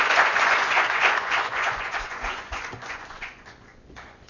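Audience applause that thins out and dies away about three seconds in.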